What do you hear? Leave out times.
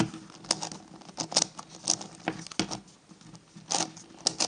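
MF8 Gigaminx puzzle being turned fast by hand: rapid clicking and clacking of plastic pieces as the faces are twisted.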